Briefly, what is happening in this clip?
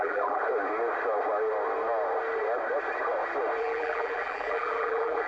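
A distant station's voice received over a Cobra 148GTL CB radio's speaker, narrow and tinny, talking without a break.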